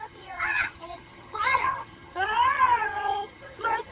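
Young children's high-pitched wordless cries while playing: a short sharp rise-and-fall squeal just before the middle, then a longer, louder call that rises and falls over about a second.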